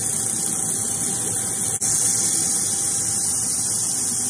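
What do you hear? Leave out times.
50W fiber laser engraving a metal belt buckle: a steady high hiss and buzz as the beam ablates the metal and throws sparks, with a faint steady hum beneath.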